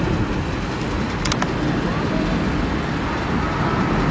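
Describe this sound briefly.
Steady city street traffic noise: the low rumble of passing and idling vehicles.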